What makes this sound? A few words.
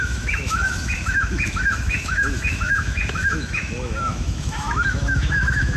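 bird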